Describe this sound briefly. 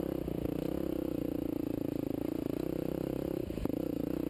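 Husqvarna TE511 dirt bike's single-cylinder four-stroke engine running under load on a trail ride, its pitch rising and falling with the throttle. Occasional sharp knocks are heard through it.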